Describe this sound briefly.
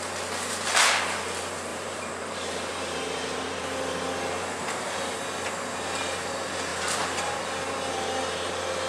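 Hyundai 180LC-7 tracked excavator's diesel engine running steadily under hydraulic load as the demolition grab works the rubble.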